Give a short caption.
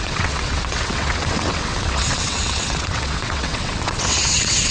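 Steady heavy rain.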